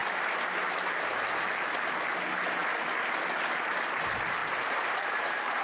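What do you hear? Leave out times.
Large theatre audience applauding steadily, with a few short whoops rising over the clapping.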